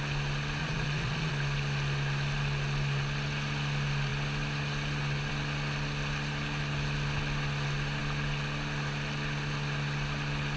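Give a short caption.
A steady low-pitched mechanical drone with an even hiss over it, unchanging throughout.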